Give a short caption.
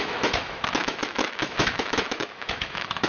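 Aerial fireworks display: a rapid, almost unbroken barrage of bangs and crackles.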